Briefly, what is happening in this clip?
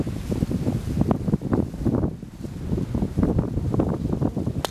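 Wind buffeting the microphone in gusts.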